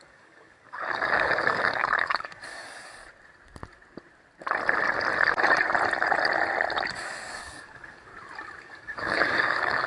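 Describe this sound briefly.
Scuba diver breathing through a regulator underwater.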